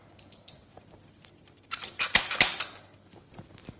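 Brief burst of handling noise, clicks and rustling with a few sharp knocks, about two seconds in, over quiet kitchen room tone.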